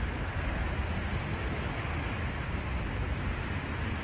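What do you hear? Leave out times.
Graphite pencil shading on paper: a steady, scratchy hiss of the lead rubbing back and forth as a dark tone is built up.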